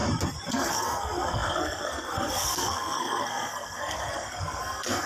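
A spatula knocking against a nonstick frying pan a few times while rice is stirred into boiling stock, then the stock bubbling at a boil, with two more knocks near the end.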